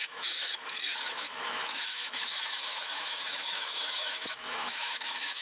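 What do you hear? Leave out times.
Vertical bandsaw running, its blade cutting through thin sheet stock fed by hand: a steady rasping hiss that dips briefly and often as the feed pauses.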